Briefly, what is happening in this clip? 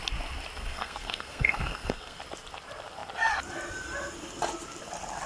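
Chickens in the background, clucking and calling in short pitched bursts.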